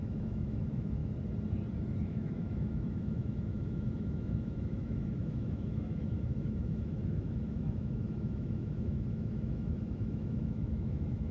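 Cabin noise inside a Boeing 737-800 on approach, heard from a window seat over the wing: a steady rumble of airflow and its CFM56-7B turbofan engines, with a steady low hum and a faint thin higher whine running through it.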